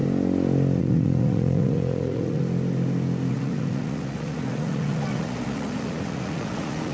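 Water rushing steadily over a small bamboo weir, with a running engine's steady hum on top that weakens about halfway through.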